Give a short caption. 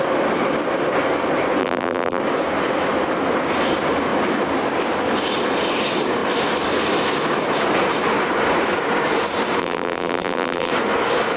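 Soviet-built 81-717/714 metro train heard from inside a car while running at speed through a tunnel: a loud, steady rumble of wheels on rails with a steady whine.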